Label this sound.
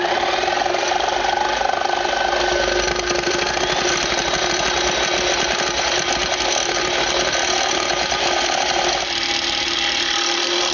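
reciprocating saw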